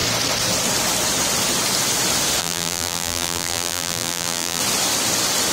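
Steady rush of running water, an even hiss with no pauses.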